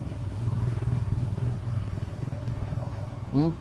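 A small engine running steadily with a low, even hum and rapid pulsing, as at idle. A brief spoken 'ừ' comes near the end.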